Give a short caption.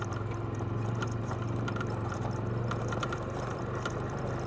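ATV engine running steadily at a low, even speed on a descent over a loose rocky trail, with scattered clicks and rattles as the machine jolts over the stones.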